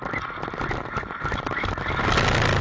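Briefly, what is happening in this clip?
Arrma Talion brushless RC truggy being driven hard over rough ground, with a steady high motor whine and tyre noise. Several very loud bursts of jolting and rushing noise come as it speeds and bounces over bumps.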